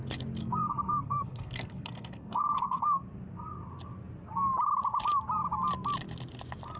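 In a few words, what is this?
zebra dove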